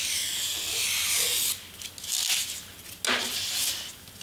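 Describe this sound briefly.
Pen-style craft knife drawing through foam board, a scratchy hiss of the blade along the cut; the blade is over a year old and she suspects it needs replacing because it is not cutting all the way through.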